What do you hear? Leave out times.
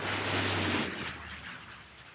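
De Havilland Dash 8-400 turboprop passing close by on its landing approach.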